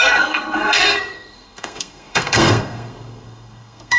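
A lidded food container clattering as it is set into a microwave oven, then the microwave door shutting with a loud knock and thud about two and a half seconds in, and a keypad button beep near the end.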